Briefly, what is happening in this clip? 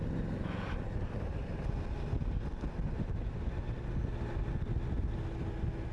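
Kawasaki Versys 650's parallel-twin engine running under way on a rough, unpaved road.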